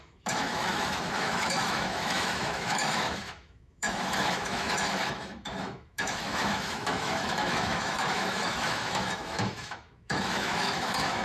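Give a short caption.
A brass piece scraping and stirring undissolved salt around the bottom of a metal pan of liquid, mixing a salt bath for tarnishing brass.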